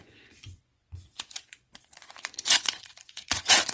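Foil trading-card pack being crinkled and torn open by hand. It crackles in irregular bursts that get louder over the last two seconds.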